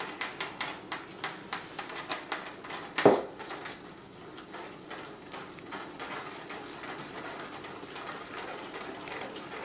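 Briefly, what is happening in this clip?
Metal spoon stirring and clinking against a stainless steel mixing bowl while flour is mixed into egg noodle dough. A quick run of taps comes first.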